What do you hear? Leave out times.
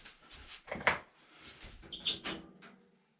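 Split firewood being laid into a wood stove's firebox: a run of wooden knocks and clunks against the wood and the stove's metal, with rustling between them.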